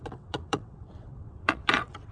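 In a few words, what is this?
cooking gear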